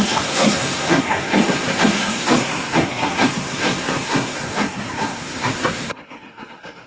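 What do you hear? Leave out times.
Steam tank locomotive pulling away with its train.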